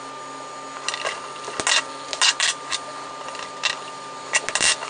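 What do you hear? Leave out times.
Plastic felt-tip markers and a small resin disc handled on a tabletop: a scattered run of light clicks and taps as they are picked up and set down.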